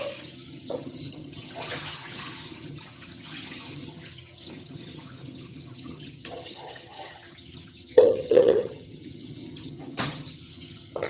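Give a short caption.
Kitchen tap running into a stainless steel sink as dishes and plastic containers are rinsed, with a few sharp knocks and clatters of dishware against the sink.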